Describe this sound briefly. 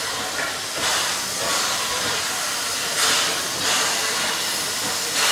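Two LB&SCR Class A1X 'Terrier' 0-6-0 tank locomotives double-heading, their exhaust beating as they work towards the listener.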